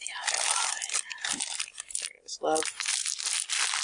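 Plastic packets crinkling and rustling as they are handled, with a brief voice about two-thirds of the way through.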